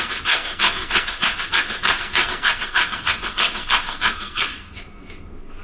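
Hand-twisted salt grinder grinding salt into a bowl: a fast run of gritty grating strokes, about four a second, that stops about four and a half seconds in.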